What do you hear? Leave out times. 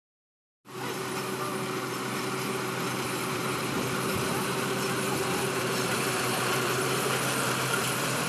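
A short click.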